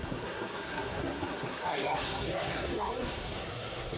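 Steady low rumble of a heavy vehicle's engine, with a short burst of hiss about two seconds in. A voice is heard briefly in the middle.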